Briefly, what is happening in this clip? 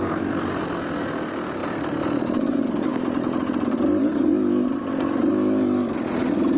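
Off-road dirt bike engine running under varying throttle while being ridden, the revs dropping off briefly several times and picking up again.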